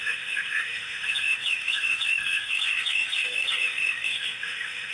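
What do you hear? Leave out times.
A chorus of frogs calling steadily, many short high chirps overlapping.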